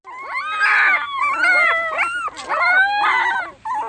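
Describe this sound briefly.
Newborn puppy whimpering and crying.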